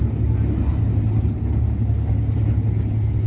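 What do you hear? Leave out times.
Diesel locomotive engine running with a deep, steady drone.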